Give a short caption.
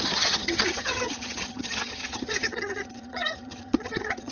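Parchment paper crinkling and rustling as hands lift it and press a soft lump of homemade air-dry clay on it, with scattered small taps.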